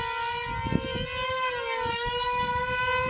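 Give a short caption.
Two control-line combat model planes' small two-stroke glow engines running at very high revs, two high-pitched whines that waver and cross in pitch as the planes circle.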